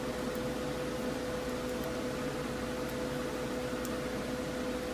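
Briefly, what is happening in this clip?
Steady motor hum with a constant low tone, unchanging throughout, with a few faint ticks here and there.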